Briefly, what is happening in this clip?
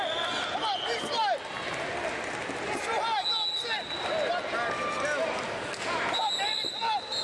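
Many voices from the arena crowd and matside calling out over one another during a youth wrestling bout, loud and continuous.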